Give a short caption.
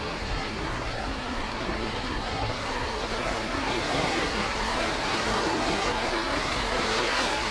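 Surf breaking and washing up a sandy beach in a steady rush, with wind gusting on the microphone.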